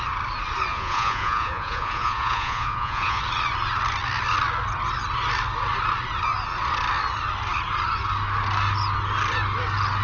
Arasaki Crane Centre ... Izumi ... calls and flight calls from white naped cranes and hooded cranes ... cold sunny windy ... background noise ... Telinga ProDAT 5 to Sony Minidisk ... wheezing whistles from young birds ...